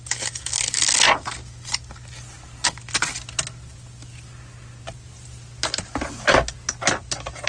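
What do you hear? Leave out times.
Clear photopolymer stamps being peeled off their plastic carrier sheet and handled.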